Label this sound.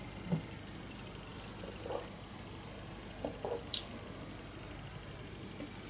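drinking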